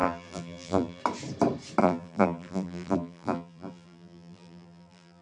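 Long wooden pestle pounding black pepper, mint and coriander leaves in a large stone mortar, about three strokes a second, stopping a little past halfway.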